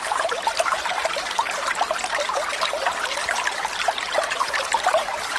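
A crowd of koi churning the water at the surface, a steady mass of small splashes and bubbly plops.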